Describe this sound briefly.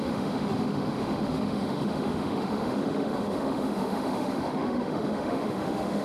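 Nathan K3LA three-chime air horn on a BNSF freight locomotive sounding two blasts.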